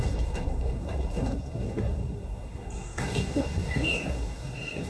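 Double-decker bus idling at a stop, heard from inside on the upper deck: a steady low engine rumble, with a short burst of hiss about three seconds in and a few brief high chirps near the end.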